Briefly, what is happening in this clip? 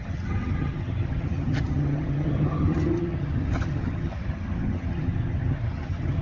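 Car engine running steadily at idle.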